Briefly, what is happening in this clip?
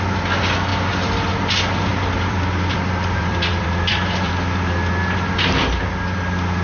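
CAT 321C excavator's diesel engine running steadily under working load, heard from inside the cab, with a whine that dips and rises in pitch as the boom and bucket move.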